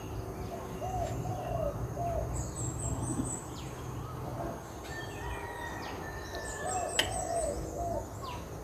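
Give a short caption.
Several birds calling at once.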